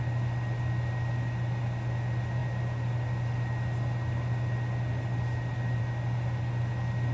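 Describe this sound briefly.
A steady low mechanical hum with a faint high whine, like a fan or appliance running.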